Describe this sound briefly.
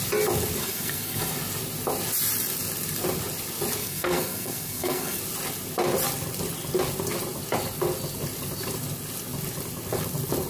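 Onion-tomato masala with sambar powder sizzling in oil in a stainless steel pan, stirred with a wooden spatula that gives irregular knocks and scrapes against the pan over a steady frying hiss.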